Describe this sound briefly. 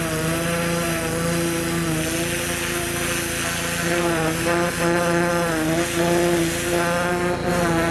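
A pressure washer runs steadily, its motor humming under the hiss of the turbo-nozzle spray as the water jet hits a skinned carcass.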